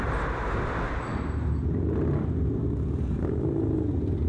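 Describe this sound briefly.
Motorcycle engines on a city street.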